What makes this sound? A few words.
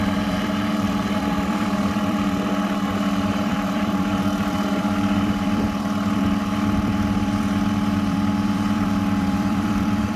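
airplane engine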